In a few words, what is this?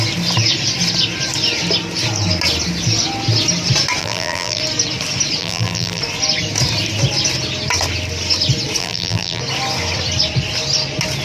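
spoon and bowl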